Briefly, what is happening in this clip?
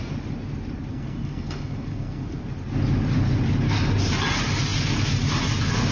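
Metal mould trays clinking and knocking as they are handled on a metal workbench, over a steady machine hum.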